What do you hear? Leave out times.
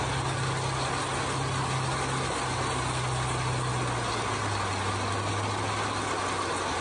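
Propane-fired Devil Forge melting furnace burner running steadily while heavy rain falls.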